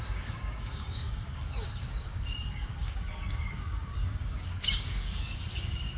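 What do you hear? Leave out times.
Alexandrine parakeets calling at a feeder: scattered short chirps and whistled calls.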